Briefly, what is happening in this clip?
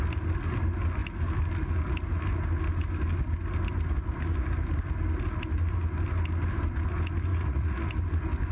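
Wind and road noise from a bicycle rolling along a paved road, picked up by a seat-post-mounted camera: a loud, steady low rumble with a scatter of small ticks throughout.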